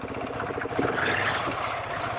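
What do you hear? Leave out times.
GasGas ES700 enduro bike's single-cylinder four-stroke engine running while ridden off-road.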